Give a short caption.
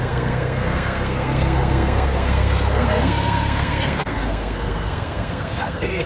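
Road traffic.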